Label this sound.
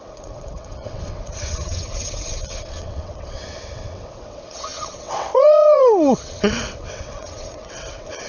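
flowing water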